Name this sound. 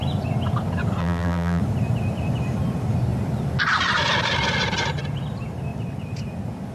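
turkey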